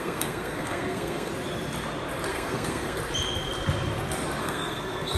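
Sports-hall ambience at a table tennis tournament: scattered clicks of celluloid-type ping-pong balls hitting bats and tables, over a background of voices. A few short high squeaks come in the second half.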